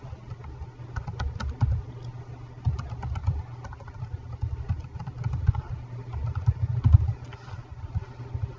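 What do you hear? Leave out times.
Computer keyboard being typed on in short irregular runs of key clicks, over a steady low hum with a few low thumps.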